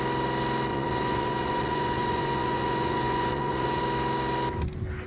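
Boat engine running steadily with a regular low throb, heard from the wheelhouse. About four and a half seconds in it cuts off abruptly to wind buffeting the microphone.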